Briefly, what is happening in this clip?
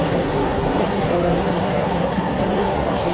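SMRT C651 metro train running at steady speed, heard from inside the car: an even rumble of wheels on rail with a steady hum holding a few low tones.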